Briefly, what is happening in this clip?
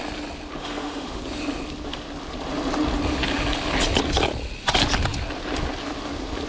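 Mountain bike ridden along dirt singletrack: tyres rolling over packed dirt, the bike rattling and knocking over bumps, and wind rumbling on the microphone, with a steady hum throughout.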